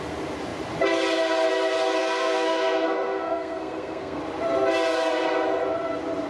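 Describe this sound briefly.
Nathan K5H five-chime air horn on a GE C40-8 diesel locomotive sounding the grade-crossing signal: long, long, short, long.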